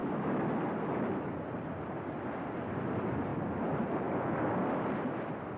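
Floodwater pouring over the crest of an unfinished dam in a huge torrent: a steady, heavy rushing of water.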